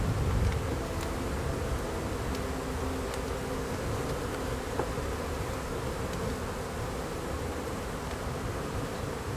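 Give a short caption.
Steady hum of a honey bee colony, European dark bees, buzzing over an opened hive. A few sharp clicks and knocks come from the metal hive tool prying against the wooden frames.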